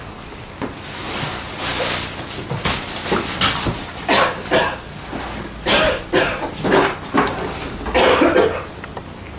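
A person coughing hard in short, irregular bursts, several times over, the loudest about halfway through.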